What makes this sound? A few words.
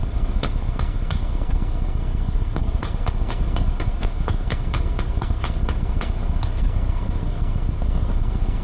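stick cutting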